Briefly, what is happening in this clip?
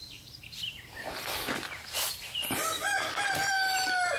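A rooster crowing, ending in a long held note.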